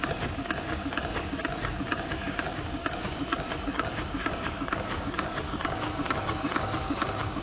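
Small 1:12 scale twin-flywheel live-steam model engine running steadily on steam. Its Scotch-crank (slotted-yoke) mechanism makes a rapid, even clicking.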